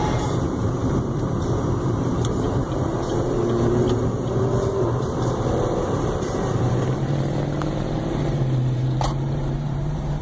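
Car engines and road noise heard from a moving car, with engine notes rising several times as cars accelerate over a steady low hum. A single sharp click comes shortly before the end.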